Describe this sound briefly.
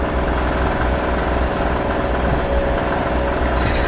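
A steady low mechanical hum, like a motor running, even in level throughout.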